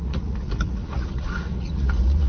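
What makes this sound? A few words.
car engine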